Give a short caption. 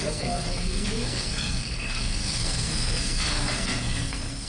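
Lobster meat sizzling steadily in a hot stainless steel frying pan, with the clink and scrape of metal tongs turning the pieces and the pan being shaken.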